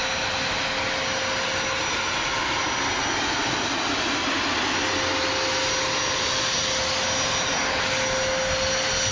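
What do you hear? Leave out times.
Model gas turbine of a Vario MD600N radio-controlled helicopter running steadily: a loud rush with a constant high whine and a steady lower hum.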